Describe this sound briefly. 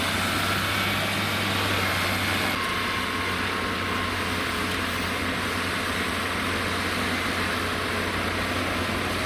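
Heavy diesel dump truck engines running steadily with a low hum, as a loaded tipper manoeuvres and raises its body to dump sand.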